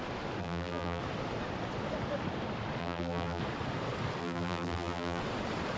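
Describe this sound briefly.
Mountain river rushing steadily: an even, unbroken water noise.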